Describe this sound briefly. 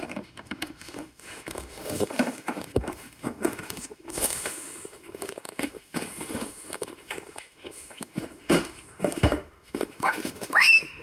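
Handling noise from a phone being carried and moved about: irregular rustling of fabric and small knocks against the phone.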